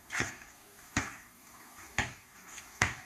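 Basketball dribbled on pavement: five sharp bounces, roughly a second apart.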